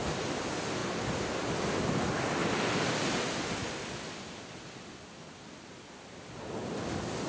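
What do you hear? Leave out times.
Sea waves breaking and washing up a sandy beach: a continuous rush of surf that swells and eases in slow surges.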